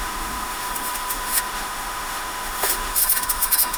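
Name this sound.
bicycle spokes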